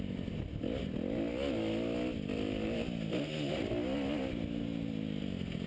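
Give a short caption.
Motocross bike engine on board, revving hard and dropping off again and again as the bike accelerates, shifts and slows around the dirt track, its pitch sweeping up and down.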